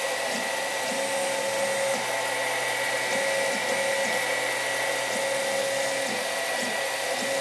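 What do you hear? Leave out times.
FDM 3D printer printing: its stepper motors whine in short pitched notes that start, stop and change pitch as the print head moves, over the steady hum of the cooling fans.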